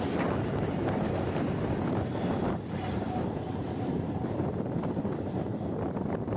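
Electric suburban local train running at speed: a loud, steady rush of wheels on rail and air, heard from an open window of the moving train.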